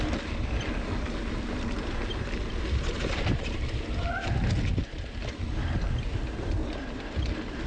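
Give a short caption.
Mountain bike being ridden over a trail: a steady rumble with frequent rattles and knocks throughout.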